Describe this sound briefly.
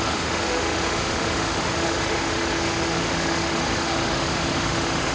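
New York City subway train at a station platform, giving a steady rumble with a constant low hum.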